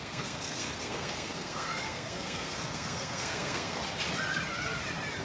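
Bumper cars running around a dodgem rink: a steady rumble of cars and wheels on the floor, with short high squeals now and then and a sharp knock of a bump near the end.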